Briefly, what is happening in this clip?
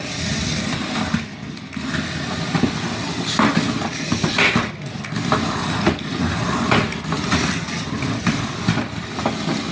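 Small remote-controlled Hexbug BattleBots toy robots driving and scuffling on a plastic arena floor: a steady rattly whir of the little motors and wheels, broken by sharp plastic clacks as they hit each other or the walls.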